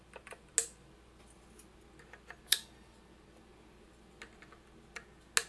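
Cruz Tools string clippers snipping the excess ends of new electric guitar strings at the headstock: three sharp snips, about half a second in, about two and a half seconds in and near the end, with a few faint ticks between.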